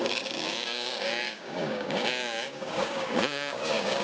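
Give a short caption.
Several motoball motorcycles' engines running together, revving and dropping in constant, overlapping swings of pitch as the riders accelerate, brake and turn across a dirt pitch.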